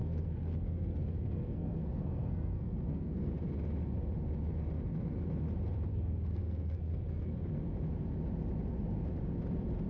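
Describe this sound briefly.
Airbus A320 cabin noise on the ground.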